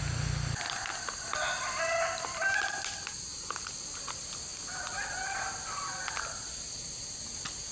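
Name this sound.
rooster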